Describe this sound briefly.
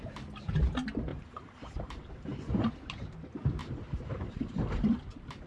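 Wind buffeting the microphone over choppy water slapping a boat's hull, with scattered knocks and thumps.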